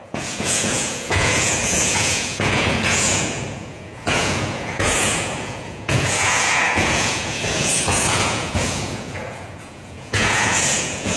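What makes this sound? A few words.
punching bag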